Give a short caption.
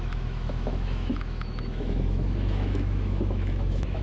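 Heavily loaded Hoa Mai logging truck's diesel engine running at low revs as the truck crawls along, a steady low rumble with scattered clanks and knocks throughout.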